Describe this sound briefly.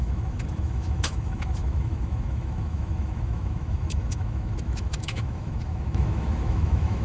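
A steady low mechanical rumble runs throughout. Over it come a few sharp clicks from hand tools on wire as wire ends are stripped for splicing.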